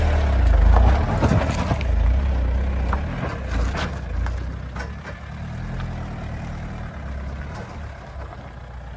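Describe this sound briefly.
Mahindra Scorpio SUV's diesel engine running at low speed as it crawls over a rough dirt and stone track, a steady low rumble.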